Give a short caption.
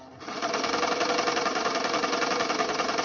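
Electric sewing machine stitching a paper journal page, running in bursts.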